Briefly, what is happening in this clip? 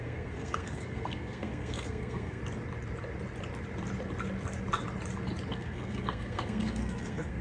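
Corgi chewing and nosing through chopped leafy greens in a plastic bowl: faint, irregular small crunches and clicks.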